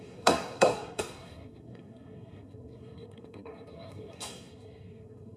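An egg knocked three times in quick succession against the rim of a mixing bowl to crack its shell, followed a few seconds later by a single fainter click.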